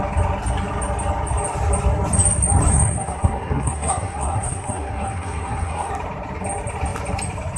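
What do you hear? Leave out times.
Engine and road rumble of a moving vehicle heard from on board, a steady low rumble that swells and eases.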